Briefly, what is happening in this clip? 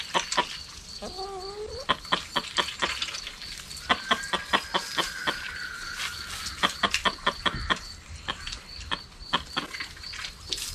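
A flock of hens clucking as they forage.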